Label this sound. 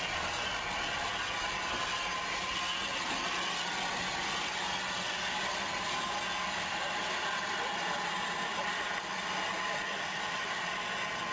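steam locomotive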